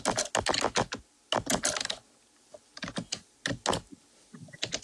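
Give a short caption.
Typing on a computer keyboard.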